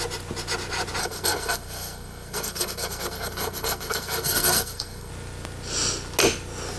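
Pen scratching across paper in quick short strokes as words and a signature are written by hand, then a single sharp click about six seconds in as the pen is put down on the paper.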